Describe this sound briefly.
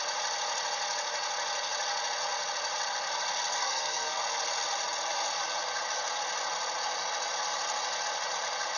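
Sound decoder in an HO scale Atlas MP15DC model locomotive playing its diesel prime mover sound (an EMD 12-645) through two tiny sugar cube speakers. The engine runs steadily with a couple of slight shifts in pitch, and sounds thin, with no deep bass.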